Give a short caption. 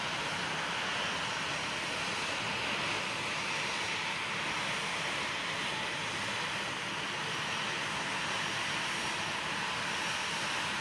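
Boeing 737-800's twin CFM56-7B jet engines running as the airliner taxis, a steady loud rushing hiss.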